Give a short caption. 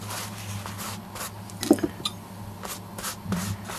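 Paper towel rustling as it is laid on a carbon-fibre wing panel and pressed flat by hand, with scattered light taps and rubs. A faint steady low hum runs underneath.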